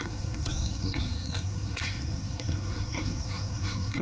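A man quietly chewing a mouthful of chocolate chip muffin: faint, scattered wet mouth clicks and smacks, one a little more distinct about two seconds in and a few more near the end.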